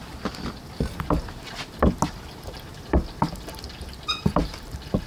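Kitchen knife cutting through blocks of tofu and knocking on a wooden chopping board: irregular sharp knocks, a couple a second.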